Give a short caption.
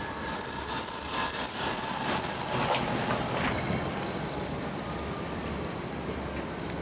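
A car driving past on the street.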